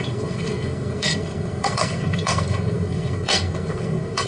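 A steel spoon scraping and clinking against a plate while sweeping chopped French beans off it into a bowl: about half a dozen sharp, short clinks at uneven intervals.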